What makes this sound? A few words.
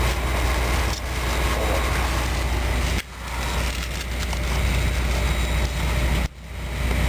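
ambient noise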